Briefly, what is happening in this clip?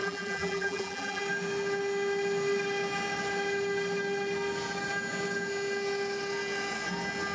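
CNC router spindle whining steadily at high speed as its engraving bit carves a relief into a wooden board. One strong held tone with several fainter higher tones above it.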